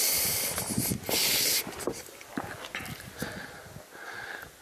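A hiker's heavy breathing close to the microphone: a long rushing exhale, then a shorter, louder puff about one and a half seconds in, quieter after that.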